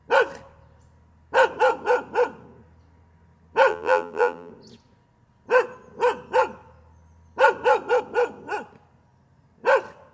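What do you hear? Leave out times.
A dog barking in quick runs of three to five barks.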